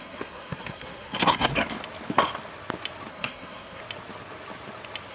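Old wooden shed door being opened: a short burst of creaking and scraping about a second in, followed by a single knock, over a faint steady background with scattered light ticks.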